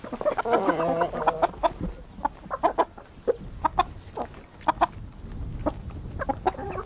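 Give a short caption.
Chickens feeding: many quick, sharp pecking taps, with clucking calls now and then.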